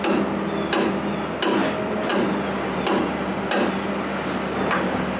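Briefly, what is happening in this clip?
Hammer blows on the steel steering knuckle of a 2001 Dodge Dakota, struck to free it from the truck.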